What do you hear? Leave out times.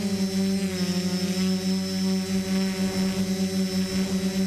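Multirotor drone's electric motors and propellers humming steadily while it hovers, heard from its own onboard camera, with a fast pulsing beat in the level and the pitch dipping slightly now and then as it shifts position.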